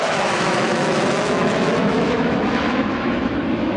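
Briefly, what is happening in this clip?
Dassault Rafale C fighter's twin Snecma M88 turbofan engines at high power during a display manoeuvre: loud, continuous jet noise whose tone sweeps slowly up and down as the jet turns overhead.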